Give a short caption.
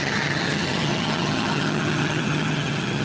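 KiHa 183 diesel multiple unit passing close by.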